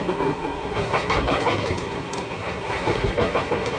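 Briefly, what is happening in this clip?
211 series electric train's DC traction motors whining as it accelerates, the tone slowly climbing in pitch as speed builds. The wheels clack over rail joints, and the running noise grows louder, heard from inside the motor car.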